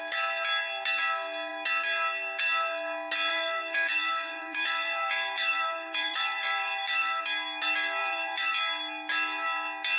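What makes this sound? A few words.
church bell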